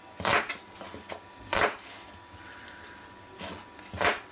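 Kitchen knife chopping fresh onions into large pieces on a plastic cutting board: three sharp chops of the blade on the board, well over a second apart, with a few lighter taps between.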